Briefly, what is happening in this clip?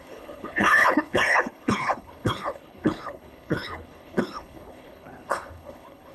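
A man coughing hard after a dab hit from a glass rig.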